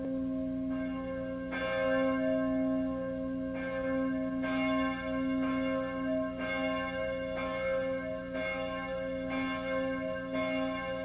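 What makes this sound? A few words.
church bell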